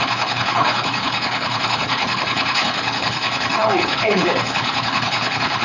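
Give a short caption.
P-SB7 spirit box sweeping through radio stations: a steady hiss of static chopped into a fast, even flutter.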